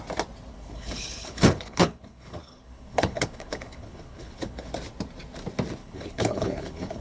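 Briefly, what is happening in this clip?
Glass LocknLock food container and its plastic lid being handled.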